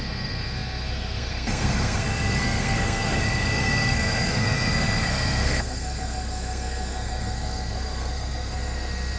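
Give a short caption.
Helicopter turbine and rotor noise heard inside the cabin: a steady noise with a high, constant whine.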